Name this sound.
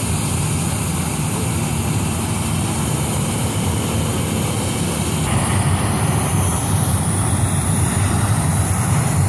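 jet airliner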